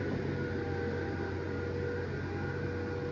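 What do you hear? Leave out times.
Heavy truck engine running with a steady low hum.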